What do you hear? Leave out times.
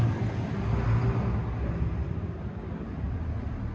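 Street traffic ambience.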